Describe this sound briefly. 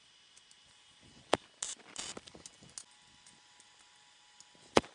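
Steel square tubing and locking pliers being handled and clamped.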